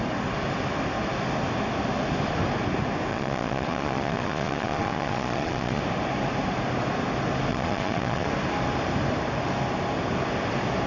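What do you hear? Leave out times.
Steady wind noise on the microphone over wash from the harbour water, with a low, even engine hum from the passing ships underneath.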